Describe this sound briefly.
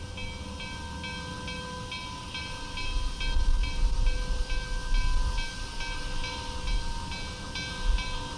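Nickel Plate Road 765, a 2-8-4 Berkshire steam locomotive, runs past with a low rumble, hiss and regular ringing strokes.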